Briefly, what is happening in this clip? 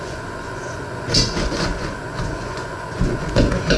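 Metal knife blade scraping and clinking against the inside of a cast-iron pot as it is worked around the edge of a baked loaf to loosen it.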